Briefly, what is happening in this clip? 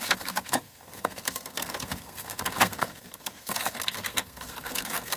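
Irregular clicks, clinks and rattles of hand work on a pickup truck's dashboard panels, with tools on the screws and trim, and keys jangling in the ignition.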